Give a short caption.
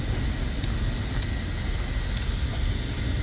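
Sharp, scattered clicks of hand pruning shears snipping shoots on a podocarpus bonsai, over a steady low rumble.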